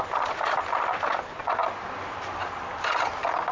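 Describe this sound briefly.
A skew chisel cutting a maple spool on a foot-powered pole lathe: a scraping cut in quick repeated strokes as the work spins back and forth.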